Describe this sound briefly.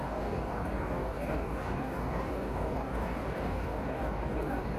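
Heavy machinery running steadily, a continuous low mechanical drone with a fine even pulse underneath, as from the crane barge's engine.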